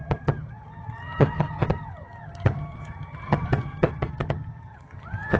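Fireworks shells bursting in quick succession, several sharp bangs a second, with spectators whooping over them in long held high calls that fall off at their ends.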